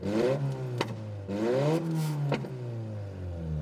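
Engine with straight hood-exit exhaust stacks, heard from inside the cabin, revved twice: the pitch climbs and drops back each time, with a sharp crack from the exhaust as each rev falls away. It then settles to a steady, lumpy idle.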